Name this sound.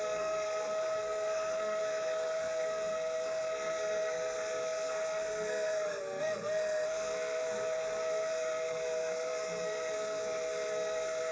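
steam whistle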